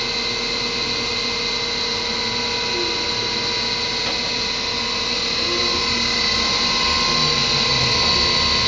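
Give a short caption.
DMC 103V CNC vertical milling machine running an automatic cycle, with its axes moving and the spindle turning. A steady high-pitched whine runs throughout, under lower motor tones that rise and fall as the axes travel.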